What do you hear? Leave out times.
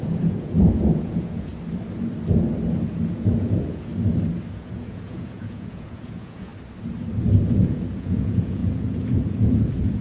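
Deep thunder rumbling in two long rolls.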